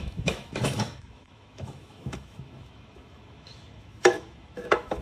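Knocks and clatter of a metal ECU mounting bracket and the MegaSquirt ECU case being handled and set in place on a wooden workbench: a run of knocks at the start, a few single clicks, then a sharp click and another run of knocks near the end.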